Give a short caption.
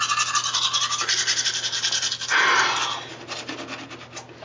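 Manual toothbrush scrubbing teeth in quick, rhythmic strokes that grow louder.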